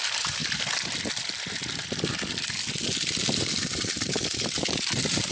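Water gushing hard from a borehole outlet pipe fed by a 0.75 hp solar-powered pump, spraying into plastic buckets and splashing onto the ground. The strong flow shows good pump pressure.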